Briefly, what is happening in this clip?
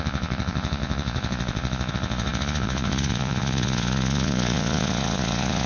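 Small OHV gasoline engine on a portable 2-inch water transfer pump, running at low speed with an even pulsing beat.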